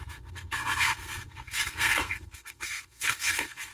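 A small piece of melamine foam cleaning sponge being worked by hand: a few faint, short, scratchy rasps, roughly one a second.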